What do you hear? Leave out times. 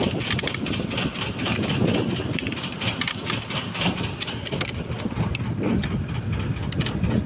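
Fishing boat's engine running steadily, a low continuous drone with no change in speed.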